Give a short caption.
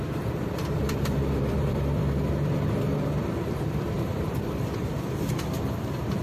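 Steady low rumble of a car's engine and tyres on the road, heard from inside the cabin while driving.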